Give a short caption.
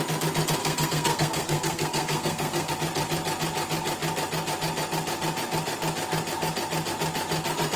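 CNY E900 computerized embroidery machine stitching a design, its needle running at a fast, even rate, with a motor whine that steps up and down in pitch a few times.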